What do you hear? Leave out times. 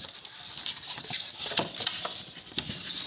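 Rustling and crinkling of cardboard, paper and plastic wrapping as a boxed sewing-machine motor is unpacked, with scattered small clicks and knocks.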